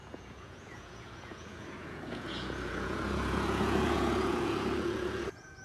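Motor scooter passing close by, its engine and tyre noise growing louder to a peak about three and a half seconds in, then cutting off suddenly.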